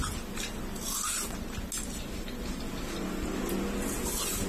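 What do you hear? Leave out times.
Close-up eating sounds: watermelon being bitten and chewed, with scattered wet mouth clicks and smacks.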